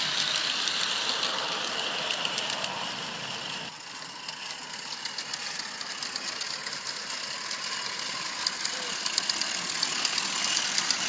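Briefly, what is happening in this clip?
Small live steam garden-railway locomotive running with its log train, a steady hissing chuff with rattling and ticking from the wheels and wagons.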